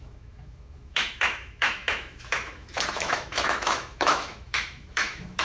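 A run of hand claps starting about a second in, sharp separate claps coming irregularly two to three times a second.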